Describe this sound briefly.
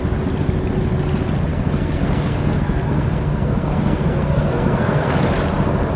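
Steady low rumble of a ship's engines.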